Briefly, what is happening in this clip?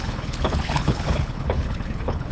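Wind buffeting the microphone over the low rumble of a small boat at sea, with frequent short splashes and knocks of water against the hull.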